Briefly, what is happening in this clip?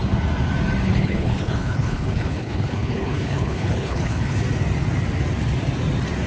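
Street traffic.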